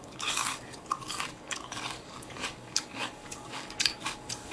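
Crunching and chewing of raw celery: a run of short, sharp, irregular crunches.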